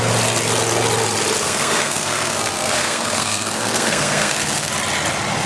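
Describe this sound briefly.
Lifted mud-bog trucks' engines revving hard through a mud pit.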